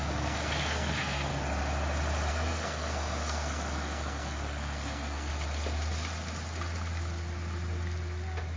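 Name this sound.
dump truck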